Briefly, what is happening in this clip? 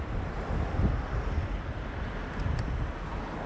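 Wind rumbling on the microphone of a moving bicycle, with road traffic.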